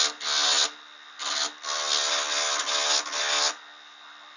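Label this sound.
buffing wheel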